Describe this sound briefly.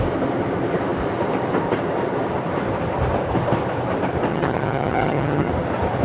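Field recording of a JNR Class C62 steam-hauled train running steadily, its wheels and cars clattering along the track, played back from a 1971 vinyl LP.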